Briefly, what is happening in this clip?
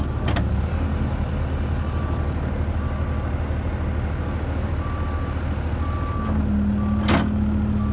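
Bobcat skid steer's engine running steadily at idle.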